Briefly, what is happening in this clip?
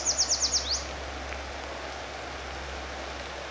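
Steady rushing outdoor noise of the tide washing in over the mud flats, with a low rumble underneath.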